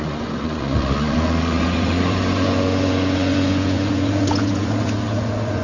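1959 Johnson Super Seahorse 35 hp two-stroke twin outboard running at low speed, then throttled up about half a second in and holding a steady, louder note as the small fiberglass boat gets up on plane.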